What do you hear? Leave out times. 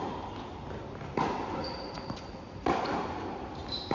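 Tennis rally play.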